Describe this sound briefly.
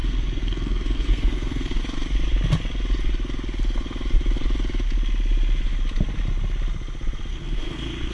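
Dirt bike engine heard from on board while riding a trail.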